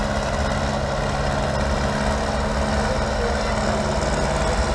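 Tractor engine running at a steady speed: a low, even engine hum with no change in pitch.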